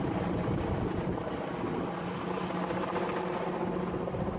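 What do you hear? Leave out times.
Westland Wessex helicopter flying past close by: steady rotor beat and engine drone, swelling and fading as it turns.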